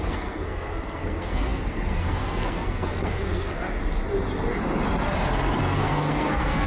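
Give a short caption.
Street traffic.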